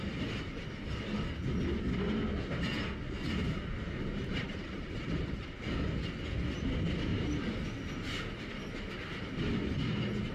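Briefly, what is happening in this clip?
Sawmill log-handling equipment running: steel chain conveyors and a log deck clanking and rattling.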